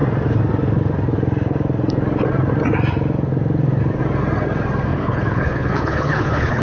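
Small motorcycle engine running steadily at low speed while riding along a narrow concrete path, with a couple of faint clicks about two and a half seconds in.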